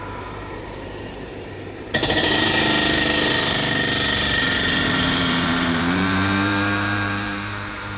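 A 50-pound gyroscope wheel spinning at over 2,000 rpm, brought down onto the floor to stop it. After a quiet start, a loud grinding screech begins suddenly about one and a half seconds in as the spinning wheel meets the floor, its pitch sinking slowly as the wheel slows, easing off near the end.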